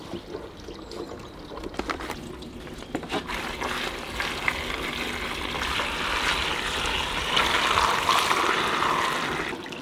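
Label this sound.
pouring water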